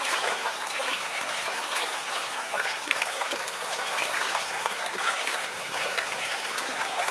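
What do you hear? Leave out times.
Small waterfall: water splashing and trickling in a steady, even rush.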